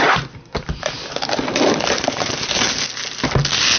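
Cellophane shrink wrap on a box of trading cards being slit open with a knife: a loud rasp right at the start, then the plastic crinkling and tearing as it is pulled off, with a sharp tap near the end.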